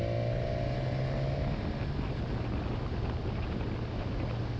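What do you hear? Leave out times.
Motorcycle engine running while riding, heard over a steady rush of wind and road noise. Its pitch holds steady for long stretches and rises several times as the rider accelerates out of bends.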